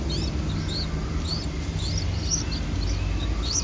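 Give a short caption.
Yellow-vented bulbul nestlings begging for food with a run of thin, high cheeps.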